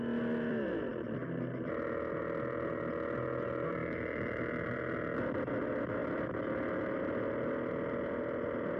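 Mattel Baroom Skiploader toy's battery-powered engine roar: a steady droning roar that drops in pitch about half a second in and shifts again twice as the loader works. It is the toy's sound, which gets louder the harder it works.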